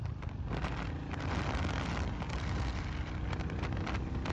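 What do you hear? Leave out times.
Royal Enfield motorcycle running steadily at road speed, its engine rumble mixed with loud wind noise on the microphone.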